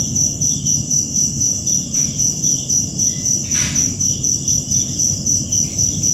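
Cricket chirping: a steady high-pitched trill pulsing about three times a second, with a faint knock about three and a half seconds in.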